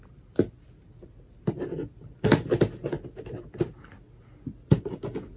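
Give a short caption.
Scissors and hands working open a cardboard action-figure box.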